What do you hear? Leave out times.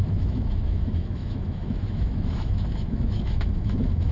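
A car driving on a road, heard from inside the cabin through a dashcam microphone: a steady low rumble of engine and tyre noise.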